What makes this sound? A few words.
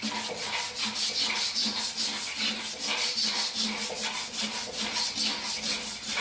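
emery paper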